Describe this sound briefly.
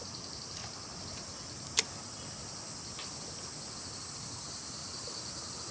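Pond-side chorus of insects buzzing high and steady, with low frog croaking under the first loud stretch.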